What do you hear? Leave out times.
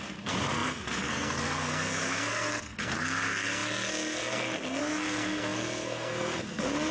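Lifted mud-bog truck's engine revving hard as it churns through a mud pit.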